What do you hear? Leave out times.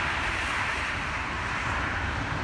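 Road traffic passing on a wet, snowy road: a steady tyre hiss over a low rumble, swelling and fading gently as vehicles go by.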